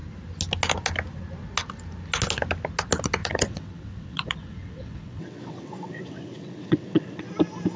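Typing on a computer keyboard: quick bursts of key clicks, the busiest in the first half, then only a few scattered keystrokes near the end.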